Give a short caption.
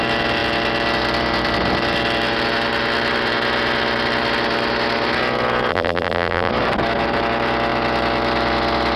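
Radne Raket 120 two-stroke paramotor engine running steadily in flight, with its propeller.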